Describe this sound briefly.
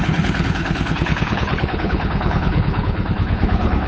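A motor vehicle engine idling close by.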